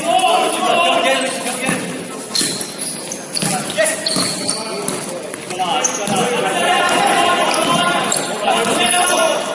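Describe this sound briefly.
Futsal being played on a wooden indoor court: the ball knocked and bouncing in short strikes under players' shouts and calls.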